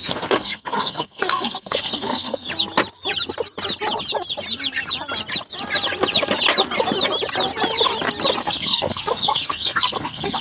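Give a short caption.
A flock of black-meat chickens clucking and calling steadily while feeding, with many short, high, falling peeps throughout.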